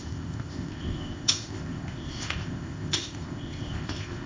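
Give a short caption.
Snow crab leg shells being cracked and snapped by hand and cut with kitchen scissors: about nine sharp, irregular cracks over a steady low hum.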